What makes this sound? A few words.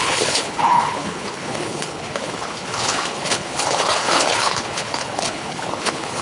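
parakeet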